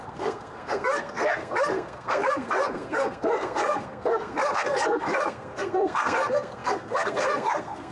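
Young East European Shepherd barking at a helper in a padded bite suit, rapid barks about two or three a second: a guard-training bark at a stranger.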